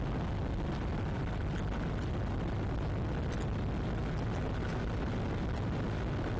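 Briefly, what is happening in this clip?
Motorcycle cruising at a steady road speed.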